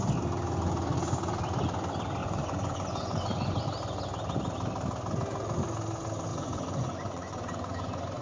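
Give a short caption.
Tractor engine sound running steadily, with short high chirps scattered through it.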